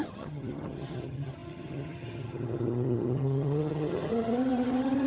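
FPV quadcopter's brushless motors whining, their pitch following the throttle: high at the start, falling off about half a second in to a low hum, then climbing again toward the end with a sharp burst of throttle. A rush of air comes through briefly after the drop.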